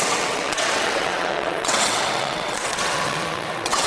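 Badminton rackets hitting a shuttlecock in a rally, several sharp hits about a second apart, echoing in a large sports hall.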